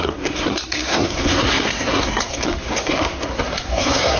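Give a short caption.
Fluffy crushed ice crunching as it is bitten and chewed, close to the microphone, in a dense run of crisp crackles.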